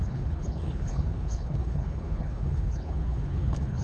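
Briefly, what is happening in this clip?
Steady low rumble of street traffic ambience, with faint high chirps here and there.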